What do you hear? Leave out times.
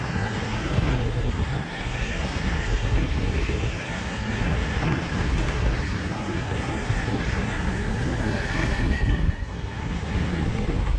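Electric go-kart's motor whining at full drive, its pitch rising and falling with speed around the lap, over a heavy low rumble from the kart.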